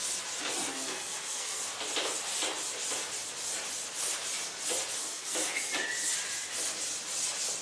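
Quick scratchy rubbing strokes on a writing surface, about two or three a second, kept up without a break, with a faint short squeak about five and a half seconds in.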